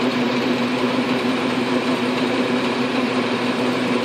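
South Bend 9-inch lathe running steadily, turning a small center drill that is being fed into an aluminum pulley: an even hum with one constant low tone. The operator reckons the spindle is probably turning too slowly for the little center drill.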